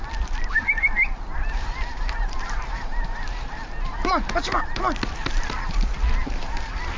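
A large flock of geese honking in a dense, overlapping chorus, with a burst of louder, closer calls about four seconds in.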